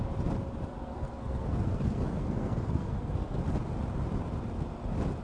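Riding on an adventure motorcycle at steady speed: wind rushing over the microphone, with the engine and road noise running underneath.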